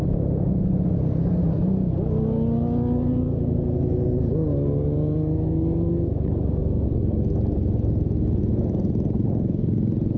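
Motorcycles riding at highway speed: a steady low engine and road rumble. About two seconds in, a motorcycle engine accelerates, its pitch climbing for a couple of seconds with a short break in the climb halfway through, the pitch still rising more slowly until about six seconds in.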